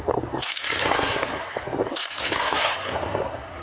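Two shotgun blasts about a second and a half apart: a Savage 745 semi-automatic 12-gauge shotgun firing 12-pellet 00 buckshot loads, which are stout and hotter than slugs.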